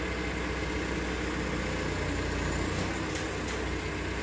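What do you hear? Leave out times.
Telehandler's diesel engine running steadily at idle while it holds and positions a suspended concrete catch basin.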